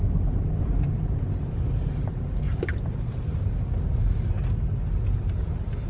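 Car cabin noise while driving slowly: a steady low rumble of engine and tyres.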